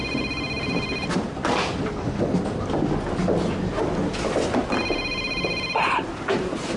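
Mobile phone ringing: two rings, each a bit over a second long and about five seconds apart, with a few soft clicks and knocks between them.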